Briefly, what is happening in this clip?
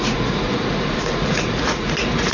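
Lo Scarabeo Egyptian Tarot cards being shuffled by hand.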